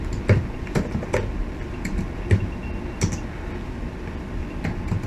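A few faint, irregularly spaced clicks of computer keyboard keys, with pauses between them.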